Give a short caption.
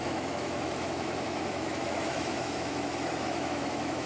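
Tractor-driven Farmer's paddy thresher running steadily, the tractor engine humming under the noise of the spinning threshing drum as rice straw is fed through.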